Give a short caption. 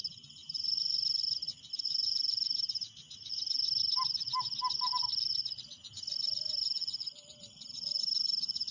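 Night forest ambience.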